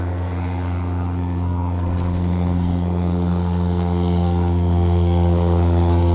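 Steady drone of an engine from a passing motorboat or small propeller plane, with one even pitch throughout, growing slowly louder.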